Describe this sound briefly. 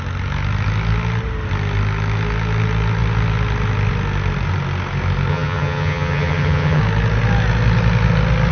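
Massey Ferguson 260 turbo tractor's three-cylinder diesel engine running steadily under load, pulling a trolley heavily loaded with logs, growing louder as the tractor comes closer.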